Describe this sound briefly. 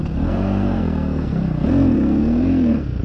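Dirt bike engine being ridden on a trail, revving up and dropping back over and over.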